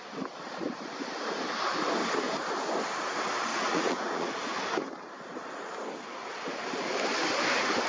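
Embraer E175's two GE CF34-8E turbofan engines at takeoff thrust as the jet rolls down the runway toward the listener: a dense jet rush that builds in loudness, dips briefly about halfway, builds again and drops off abruptly just before the end.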